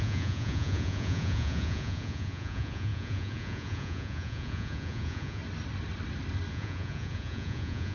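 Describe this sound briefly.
CSX freight train of hopper cars rolling past.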